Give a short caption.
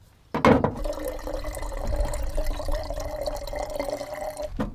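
Clicks, clatter and knocks of camp cooking gear being handled on a metal truck tailgate as a small stove is screwed onto an MSR gas canister.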